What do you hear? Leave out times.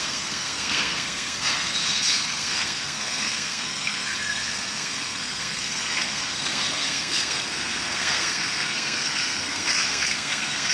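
Automatic glass bottle washer running, with a steady high hiss and dense clinking and clatter of glass bottles jostling against each other as they crowd onto the discharge conveyor; sharper clinks stand out here and there.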